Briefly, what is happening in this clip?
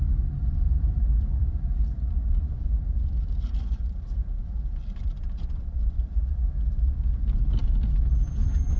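Car driving at low speed: a steady low rumble of engine and tyres on the road.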